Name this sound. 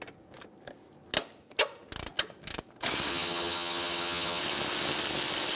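power ratchet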